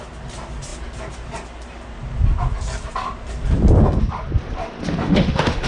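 A large dog vocalizing during rough play, with two louder low bursts about two and a half and three and a half seconds in and short, quick sounds near the end.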